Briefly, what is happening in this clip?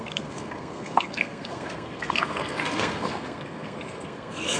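Small waves lapping and splashing against rock jetty boulders.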